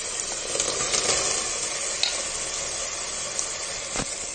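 Onion–tomato biryani masala sizzling steadily in oil in a pressure cooker, fried to the stage where the oil separates and floats, with a few faint clicks and one sharper click near the end.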